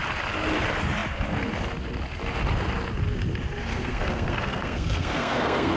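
Wind rushing over an action camera's microphone while skiing downhill, with skis hissing over packed snow; the hiss swells at the start and again near the end as the skier turns.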